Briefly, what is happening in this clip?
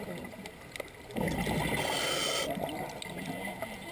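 A scuba diver breathing through an open-circuit regulator underwater.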